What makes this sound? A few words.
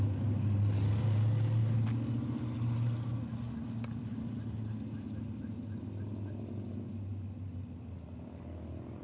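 car engine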